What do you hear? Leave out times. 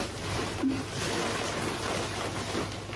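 Plastic sacks and carrier bags rustling and crinkling as they are handled and packets are pulled out of them, in uneven waves.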